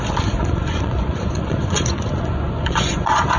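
Hands handling wire leads and a plastic dash panel: light rustling and scraping, then a quick run of sharp clicks a little over three seconds in.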